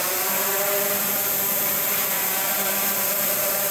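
Walkera QR Y100 mini hexacopter's six small electric motors and propellers buzzing steadily as it hovers, the pitch shifting a little as the throttle is adjusted.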